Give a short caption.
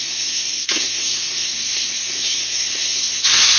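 Thinly sliced beef and onion sizzling in hot oil in a frying pan while being stirred with long cooking chopsticks.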